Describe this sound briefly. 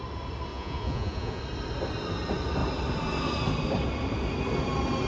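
ES2G Lastochka (Siemens Desiro) electric multiple unit arriving and braking alongside the platform: wheels rumbling on the rails and an electric whine from the traction drive that falls steadily in pitch as the train slows.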